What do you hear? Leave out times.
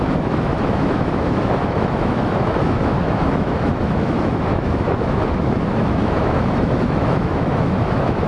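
Steady wind rushing over the microphone of a camera on a moving car, mixed with tyre and road noise at cruising speed.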